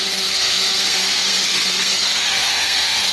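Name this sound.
angle grinder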